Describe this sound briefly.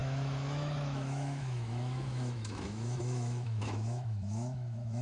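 Engine of a small off-road 4x4 revving hard as it pulls through deep mud.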